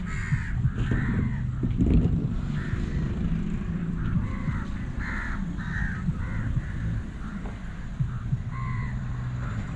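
Crows cawing repeatedly, a dozen or so short calls, over a low steady hum, with a single knock about one and a half seconds in.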